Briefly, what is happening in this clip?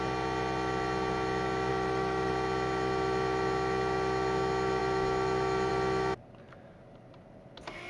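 Old CNC machine's coolant pump and water-cooled spindle running, heard close to the pump.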